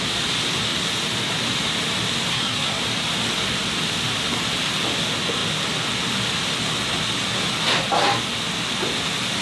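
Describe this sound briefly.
Steady frying sizzle from sliced vegetables sautéing in an aluminium pot and pork belly frying in an iron pan beside it. A utensil clicks and scrapes against the pot as the vegetables are stirred.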